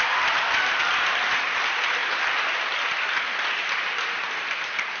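Audience applauding in a hall, a dense steady patter of many hands that eases off near the end.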